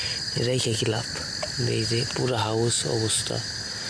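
Crickets chirring in a steady, high trill, with two short stretches of people talking over it.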